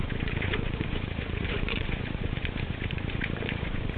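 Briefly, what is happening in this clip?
Underwater ambience recorded on the seabed: a steady low rumble with many faint, scattered clicks and crackles.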